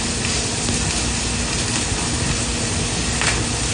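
Chopped onion frying in hot oil in a nonstick frying pan: a soft, steady sizzle, the little noise of the onion sweating before it takes colour. Two faint taps sound over it, about a second in and again near the end.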